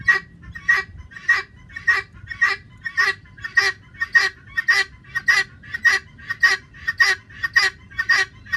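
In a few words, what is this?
guineafowl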